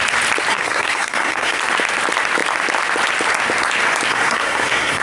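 Student audience applauding at the end of a spoken-word poem. The clapping starts suddenly and stays full and dense.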